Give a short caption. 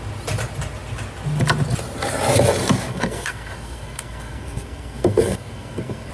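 Scattered small clicks and taps of things being handled on a desk.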